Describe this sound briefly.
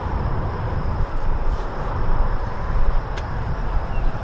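Wind noise on the microphone, rising and falling unevenly.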